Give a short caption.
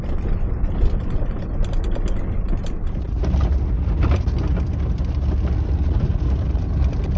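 Mercedes-Benz Vario 818 expedition truck driving over a rough, potholed gravel road, a steady rumble of engine and tyres with constant rattling and knocking from the cab.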